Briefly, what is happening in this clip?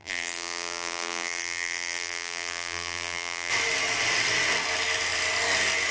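Angle grinder cutting off protruding steel bolt studs.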